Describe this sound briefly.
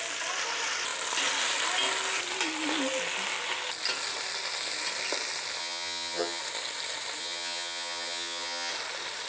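Chicken pieces sizzling steadily as they sear in hot beef tallow in a stainless steel stockpot, with a few clicks of metal tongs against the pot as pieces are added and turned.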